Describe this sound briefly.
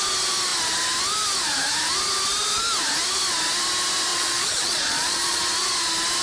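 FPV drone's electric motors and propellers whining over a steady hiss. The pitch wavers up and down as the throttle is worked.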